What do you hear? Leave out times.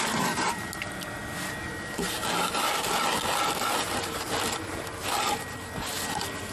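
A wooden screed board scraped back and forth across wet concrete and the rim of a steel drum, a rapid, even rasping rhythm as the concrete top is levelled.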